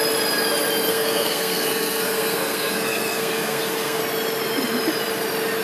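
Steady machine hum with a constant tone, under fainter high whines that slowly fall in pitch.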